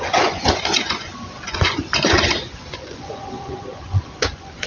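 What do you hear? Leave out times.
Plastic DVD case being handled.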